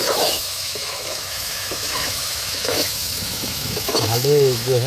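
Potato chunks frying with a steady sizzle in a black iron kadai, stirred with a metal spatula that clicks and scrapes against the pan now and then.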